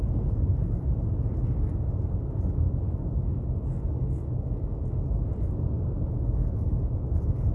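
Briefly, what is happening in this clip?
Steady low rumble of a Subaru Impreza driving on a snow-covered road, tyre and engine noise heard from inside the cabin.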